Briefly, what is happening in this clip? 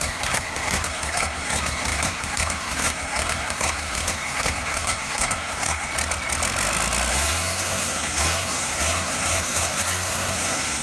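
Freshly overhauled Cummins diesel engine running on its test.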